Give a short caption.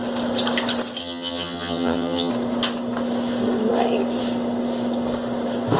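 Kitchen faucet running into a sink while hands are washed, a steady rush of water with a low hum under it. A few short knocks and clatters come through it.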